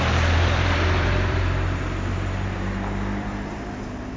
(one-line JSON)
{"title": "Berlin: Vermessungspunkt Friedelstraße / Maybachufer - Klangvermessung Kreuzkölln ::: 12.01.2012 ::: 01:17", "date": "2012-01-12 01:17:00", "latitude": "52.49", "longitude": "13.43", "altitude": "39", "timezone": "Europe/Berlin"}